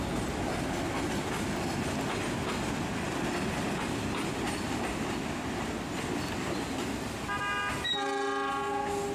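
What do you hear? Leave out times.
A ballast train's empty hopper wagons rolling past with a steady rumble and faint clicks of wheels over rail joints.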